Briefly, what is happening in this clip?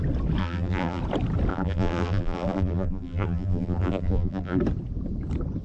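Wind buffeting the microphone and water lapping against a Sea-Doo Fish Pro jet ski on open sea, a steady low rumble with many small knocks and taps scattered through it.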